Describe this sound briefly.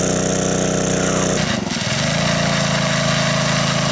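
Small engine-driven water pump running steadily as it sucks water out of a pond through a hose, with the hiss of water spraying from its outlet.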